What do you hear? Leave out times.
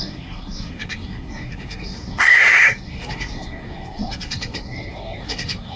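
A flock of house crows cawing again and again in short calls.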